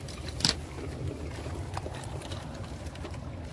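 A weigh sling of fish being handled at a dial scale hung on a tripod: one sharp click about half a second in, over a low steady rumble and faint scattered ticks.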